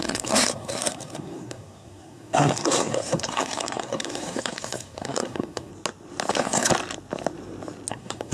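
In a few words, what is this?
plastic bag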